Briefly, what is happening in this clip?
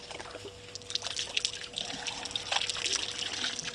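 African elephants drinking: water trickling and splashing as trunks draw it up and squirt it into their mouths, in irregular splashes with a few louder ones.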